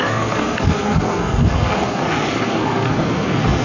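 Steady outdoor hiss of wind and calm seawater, with a few soft low knocks in the first two seconds.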